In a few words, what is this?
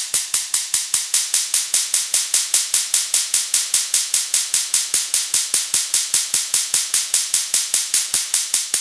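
pulsed laser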